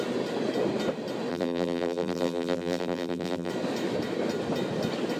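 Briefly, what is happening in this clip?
Freight cars of a train rolling past, their wheels running steadily over the rails. A crossing's mechanical bell rings rapidly over the noise.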